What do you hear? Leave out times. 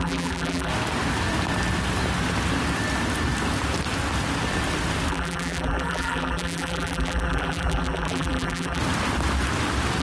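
Steady rain falling, an even patter of drops on surfaces with a few faint ticks.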